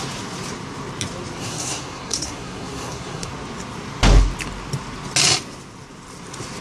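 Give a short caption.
Small metal clicks and scrapes of steel tweezers and a soldering iron working on a phone's circuit board as a soldered metal cover is lifted off.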